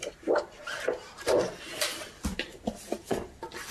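Pages of a coloring book being flipped by hand: a quick, irregular run of faint paper rustles and flaps, with light handling knocks as the book is closed and held.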